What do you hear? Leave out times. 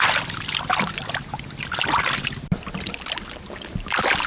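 Hands splashing and sloshing through shallow, muddy ditch water while groping for fish, in irregular bursts.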